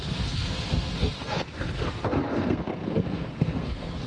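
Violent rainstorm: heavy rain and strong storm wind make a loud, unbroken low rumble and hiss, with a few sharper gusts or spatters about one and a half seconds in.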